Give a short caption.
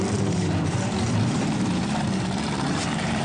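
Several four-cylinder demolition derby cars running at once, engines revving up and dropping back repeatedly as they accelerate, reverse and ram each other, with occasional knocks of car bodies colliding.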